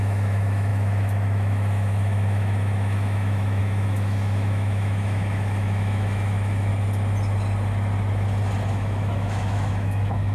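Diesel engines of a Loram rail grinder train running with a steady low hum as the train rolls slowly past.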